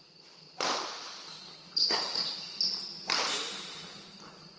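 Badminton rackets striking the shuttlecock in a rally, sharp cracks about a second in, at the middle and past the three-quarter mark, each ringing on in the echo of a large hall. Brief squeaks from shoes on the court floor fall between the strikes.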